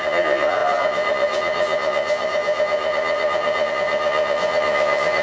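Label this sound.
departure bell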